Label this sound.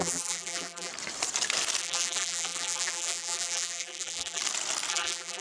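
plastic bag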